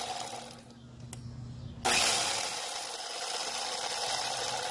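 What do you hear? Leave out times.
Worx 8-amp corded electric chainsaw with an 8-inch bar, mounted on its extension pole, running in several bursts as it cuts tree branches.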